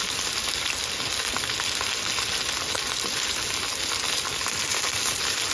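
Salmon fillets frying in a pan on a Jetboil gas stove: a steady sizzle with small crackles, the pan running hot enough to have burnt the bottoms of the fish.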